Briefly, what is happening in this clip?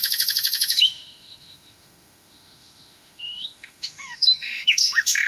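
A songbird singing.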